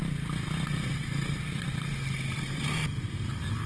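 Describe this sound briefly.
250cc racing quad bike engine running steadily at low revs.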